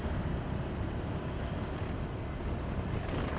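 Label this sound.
road traffic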